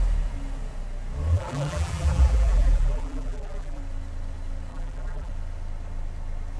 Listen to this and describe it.
Sound effects > Vehicles
VEHCar-Tascam DR05 Recorder Toyota Highlander, Revving Nicholas Judy TDC
A Toyota Highlander revving.
car, rev, Tascam-brand, Tascam-DR-05, Tascam-DR05, toyota-highlander